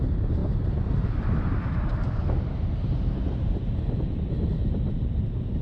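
Road noise from a vehicle driving on wet asphalt: a steady low rumble of engine and tyres, with a swell of hiss in the middle.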